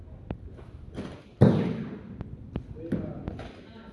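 A loaded Olympic barbell with bumper plates being cleaned: a rising pull, then one sudden loud clash about one and a half seconds in as the bar is caught on the lifter's shoulders, fading over about half a second.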